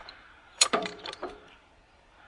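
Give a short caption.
High-lift farm jack being worked by hand: a string of irregular metallic clicks and clanks from its ratcheting climbing mechanism.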